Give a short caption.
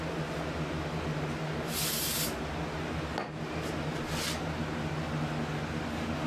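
Electric fan running steadily with a low hum.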